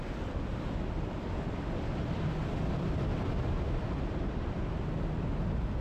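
Ocean surf breaking and washing over rocks, a steady rushing that swells a little midway, with wind on the microphone.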